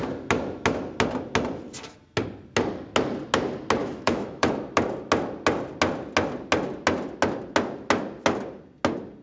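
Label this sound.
mallet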